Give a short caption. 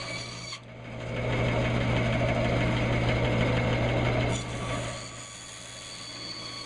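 Bandsaw running with a steady hum, its blade cutting through a basswood block in two louder stretches.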